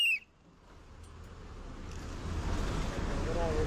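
A shrill whistle blast that cuts off shortly after the start. After a brief dip, the low rumble of the bus's engine and road noise builds steadily louder.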